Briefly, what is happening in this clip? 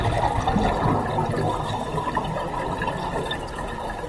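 Scuba diver breathing through a regulator, heard underwater through a camera housing.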